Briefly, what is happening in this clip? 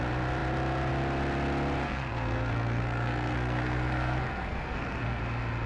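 BMW R 1200 GS boxer-twin engine under load as the motorcycle is ridden. The revs climb in several long pulls and drop back between them.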